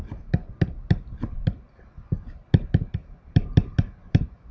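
A pen stylus tapping and clicking on a tablet screen while handwriting: irregular sharp ticks, a few a second, with a short pause about two seconds in.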